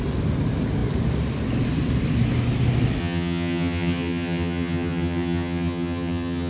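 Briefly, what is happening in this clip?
Steady low rumble of wind and ocean surf, swelling and easing slowly, with a faint hiss and crackle from steaks grilling over charcoal.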